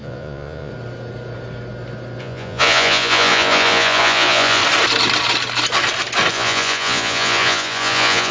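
Gravelometer at work: a machine hum comes on about half a second in. From about two and a half seconds in, a sudden loud, dense clatter follows as a charge of gravel is blasted against a film-covered test plate inside the cabinet, with many sharp stone impacts.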